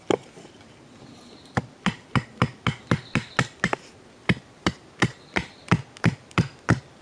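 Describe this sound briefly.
Hatchet chopping and shaving a small wooden stick against a log block.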